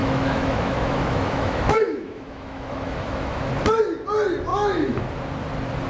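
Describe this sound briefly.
Muay Thai pad work over the steady whir of gym fans.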